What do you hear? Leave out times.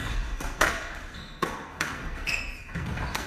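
A squash rally: the rubber ball smacks off rackets and thuds against the court walls again and again, with short squeaks of court shoes on the wooden floor in between.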